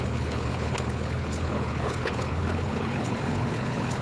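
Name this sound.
engine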